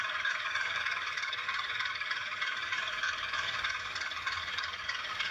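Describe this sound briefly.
Sound decoder of an H0-scale model of a Czech class 751 'Bardotka' diesel locomotive playing a running diesel engine through its small speaker as it hauls a freight train.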